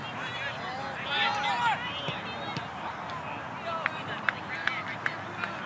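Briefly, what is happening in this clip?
Distant shouts and calls from players and sideline spectators across an open soccer field, over a steady crowd hubbub, with a few sharp knocks in between.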